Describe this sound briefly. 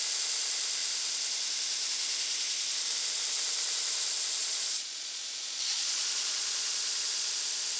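Homemade 2x72 belt grinder running at full speed with a piece of steel plate held against the abrasive belt, giving a loud, steady grinding hiss over the motor's hum.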